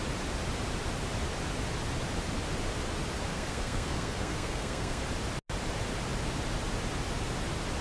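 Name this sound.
pink noise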